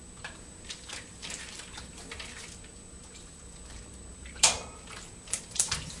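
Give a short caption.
African grey parrot bathing in its water dish: scattered splashes and clicks of water slopping against the dish.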